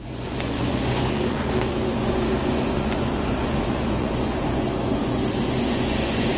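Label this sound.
ventilation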